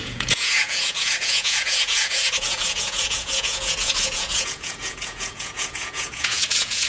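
Steel drawknife blade clamped in a vise and sanded by hand with sandpaper, quick back-and-forth strokes about three to four a second.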